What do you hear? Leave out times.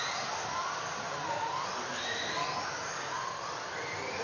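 A pack of electric RC offroad buggies racing: many high motor whines rising and falling in pitch as the cars accelerate and brake, over a steady hiss, with a few brief knocks.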